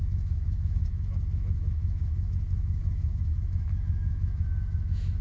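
Pickup truck engine idling: a steady low rumble.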